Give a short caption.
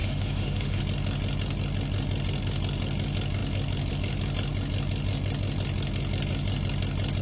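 Muscle car engine idling steadily in a large room, a deep, even throb with no revving.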